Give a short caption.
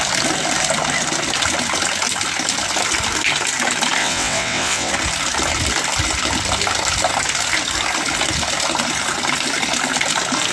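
Water running steadily into a fish pond.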